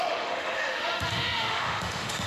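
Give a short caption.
Basketball game in a gym: the ball bouncing on the court amid indistinct crowd chatter and shouts, echoing in the large hall.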